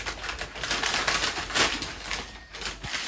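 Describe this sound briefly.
Christmas wrapping paper rustling and crinkling in irregular bursts as it is handled and unfolded carefully rather than torn open.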